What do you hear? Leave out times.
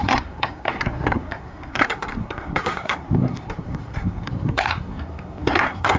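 Skateboard being ridden on concrete: wheels rolling, with many sharp clacks from the board popping and landing. The background changes abruptly several times between takes.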